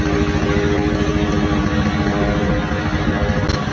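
Riding lawn mower running steadily under load, its engine and spinning deck blades mulching dry leaves and blowing them out the side.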